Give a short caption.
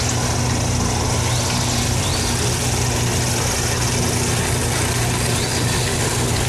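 Outdoor ambience.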